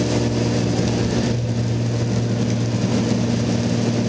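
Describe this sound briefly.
An engine running steadily: a continuous low drone with a rough edge.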